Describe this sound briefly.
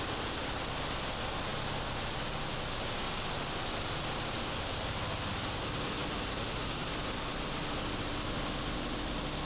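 Sunflower seed cleaning and dehulling machinery running: a steady, even din of machine noise with a low hum through it.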